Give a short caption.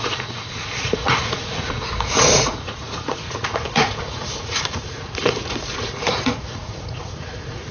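Rustling and handling close to the microphone.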